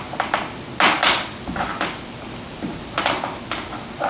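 Shih Tzu puppy gnawing a chew bone on a hardwood floor: irregular clicks and knocks of teeth and bone, the loudest pair about a second in.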